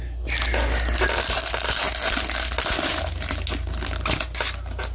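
Foil wrapper of a trading-card pack being torn open and crumpled, a dense crackling crinkle for about three seconds, then a few lighter crinkles and clicks as the cards are handled.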